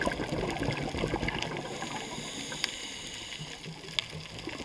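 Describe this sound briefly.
Scuba breathing heard underwater: a hissing inhale through the regulator.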